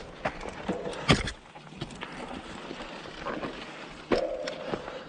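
Mountain bike riding over a dirt trail: tyres rolling on dirt and the bike rattling, with several sharp knocks as it goes over bumps, the loudest about a second in.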